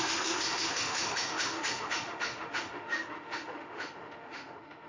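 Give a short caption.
Tobata Coyote micro-tractor's 18 hp single-cylinder diesel engine running.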